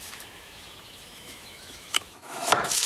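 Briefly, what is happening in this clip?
Birds chirping over quiet outdoor ambience.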